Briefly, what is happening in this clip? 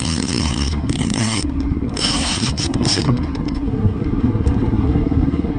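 Boat motor running steadily under a trolling boat.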